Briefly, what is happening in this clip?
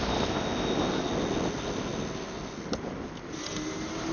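Bluetran Lightning riding fast on a paved path, with wind rushing over the microphone and tyre noise, and a steady motor whine.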